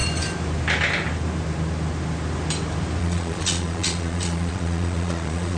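Automatic transmission steel parts and a hand tool clinking and knocking as a drum and gear assembly is fitted together by hand: several separate sharp clicks, one with a brief metallic ring near the start. A steady low hum runs underneath.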